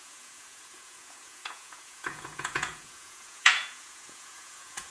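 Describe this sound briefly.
Wooden spoon stirring onions and ginger-garlic paste frying in oil in a steel pressure cooker over a faint steady sizzle, with several sharp knocks of the spoon and small spice bowls against the pot.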